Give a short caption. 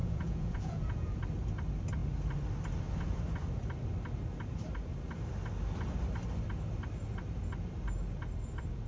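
A car's turn-signal indicator ticking at a steady even rate inside the cabin, over low vehicle rumble.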